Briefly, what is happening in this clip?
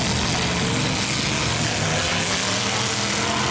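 Several demolition derby cars' engines running and revving hard as the cars drive and manoeuvre, a loud, continuous mix of engines rising and falling in pitch.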